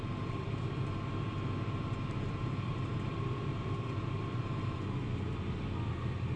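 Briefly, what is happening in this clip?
Tractor engine running steadily, heard from inside the cab, with a few light clicks along the way.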